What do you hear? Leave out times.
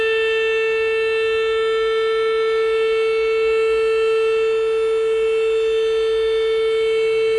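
Volunteer fire station siren sounding the call-out alarm for the firefighters.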